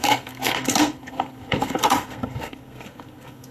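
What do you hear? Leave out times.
Irregular rustling and clicking of packaging and accessory cables being handled by hand.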